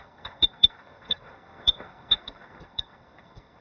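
Marker pen writing on a glass lightboard: a string of short, high squeaks and taps at an irregular pace as the letters are drawn.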